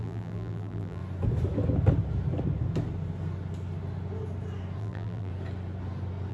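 Handling noise: a short cluster of knocks and clicks with a low rumble, then a few faint ticks, over a steady low hum.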